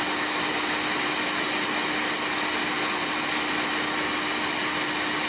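JBC hot air rework station blowing a steady hiss of hot air through its nozzle at 50% airflow, with a faint constant low hum underneath, heating the solder of a surface-mount component to release it.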